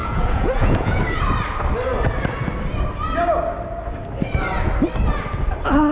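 Players shouting across an echoing indoor football hall, with thuds of a football being kicked and played on artificial turf. A louder knock comes at the very end.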